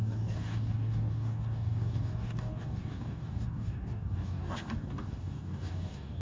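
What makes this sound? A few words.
vehicle engine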